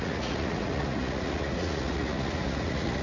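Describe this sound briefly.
Passenger train rolling slowly into a station, heard from on board: a steady rumble of wheels on rail with a few clicks over rail joints and a faint steady squeal.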